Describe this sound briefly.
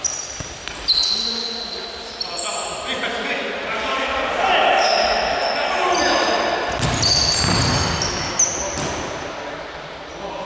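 Indoor futsal match in a large sports hall: players' indistinct shouts and calls to each other, with the ball thudding as it is kicked and bounced on the hard floor, all echoing in the hall.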